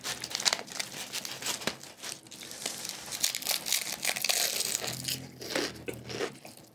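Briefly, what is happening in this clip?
A person biting and chewing crunchy food.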